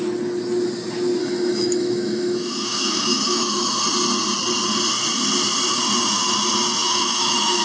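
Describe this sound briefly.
Dental surgical equipment running at the bone cavity around an impacted lower third molar.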